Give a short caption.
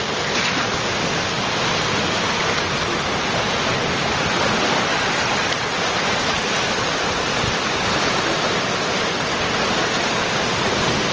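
Sea surf washing in among large boulders on a rocky shore.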